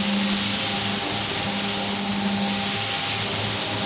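Single-disc rotary scrubbing machine running on a wet, shampoo-foamed rug: a steady motor hum under an even hiss from the rotating brush churning the foam into the pile.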